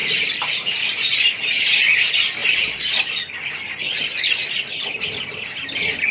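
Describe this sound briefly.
Many caged birds chirping together: a dense, unbroken chatter of high, overlapping calls.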